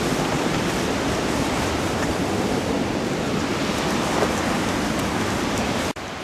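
Steady rush of river water, which drops abruptly to a quieter rush about five and a half seconds in.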